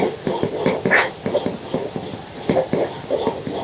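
Thick black felt-tip marker scratching on paper while writing an equation: faint, short irregular strokes.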